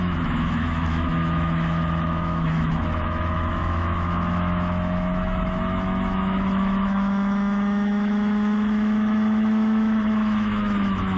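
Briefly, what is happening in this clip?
Onboard sound of a 1977 Lola T440 Formula Ford's 1600 cc Ford Kent four-cylinder engine running near full revs.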